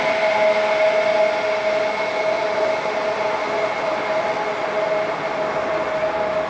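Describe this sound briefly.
DB Class 152 electric locomotive running light past, a steady whine fading as it moves away.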